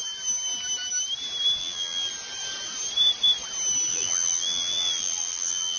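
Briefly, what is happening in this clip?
Porter-Cable router running at high speed while cutting a profile into the edge of a hickory tabletop: a steady high-pitched whine whose pitch wavers slightly as the bit loads in the wood.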